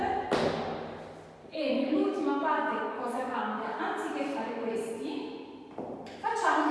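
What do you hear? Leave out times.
A woman's voice talking through most of the stretch, over a few thuds of dance steps in boots on a hard floor.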